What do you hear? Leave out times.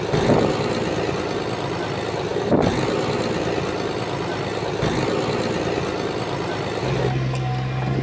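Komatsu bulldozer's diesel engine running steadily.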